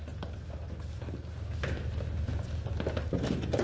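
Room tone with a steady low hum, scattered footsteps and shuffling as people walk through a doorway, and a brief indistinct vocal sound near the end.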